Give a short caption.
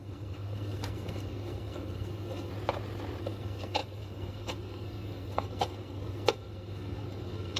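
Kitchen knife dicing peeled tomatoes on a cutting board.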